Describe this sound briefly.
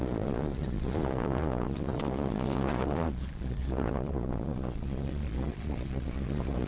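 Strong wind buffeting the camera microphone in a small boat on choppy water.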